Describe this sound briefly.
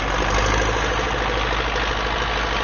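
Belarus 805 diesel tractor engine running close by, pulling a loaded rice trailer through mud.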